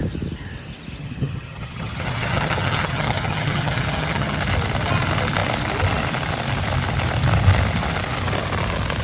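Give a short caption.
Birds calling, crows cawing among them, over a steady high pulsing drone and frequent low thuds of wind buffeting the microphone.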